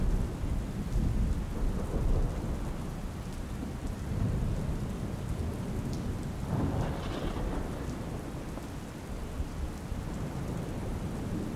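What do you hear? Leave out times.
Steady rain with thunder.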